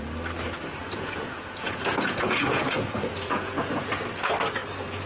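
Game-drive vehicle's engine running with a steady low hum, and a string of clicks, knocks and rattles between about two and five seconds in.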